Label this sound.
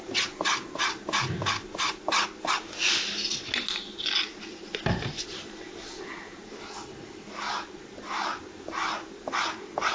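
dye dauber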